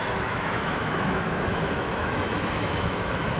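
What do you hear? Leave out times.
Airbus A320-family airliners' turbofan engines at takeoff power.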